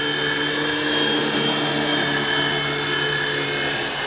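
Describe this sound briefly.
Small three-channel indoor RC helicopter flying, its electric motors and rotors making a steady whine and hum that wavers slightly in pitch as the throttle changes.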